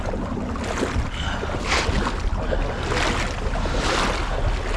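Fast-flowing stream water rushing steadily, with wind buffeting the microphone in a low, uneven rumble.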